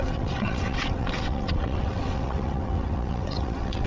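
Steady low hum inside a car cabin, with a few faint short clicks and handling sounds as two people drink from plastic soda bottles.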